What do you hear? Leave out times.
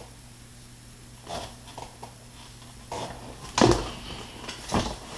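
A car's front passenger seat being handled and lifted out of its floor mounts: a few light clicks.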